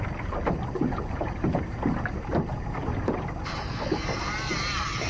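Small waves slapping and knocking against the hull of an aluminum fishing boat over a steady low wind rumble. From about three and a half seconds in, a high whirring with a wavering pitch joins.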